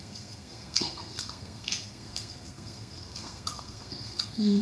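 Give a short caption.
Close-up eating sounds: wet mouth clicks, smacking and chewing of papaya salad and sticky rice, in scattered short snaps.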